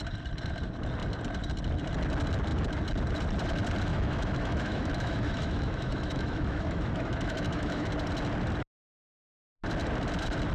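Mountain bike ridden down a rough forest trail: loud, steady rumble and rattle of tyres and frame, with grit grinding in the disc brakes, the grit that wore through the rear brake pads. The audio cuts out for about a second near the end.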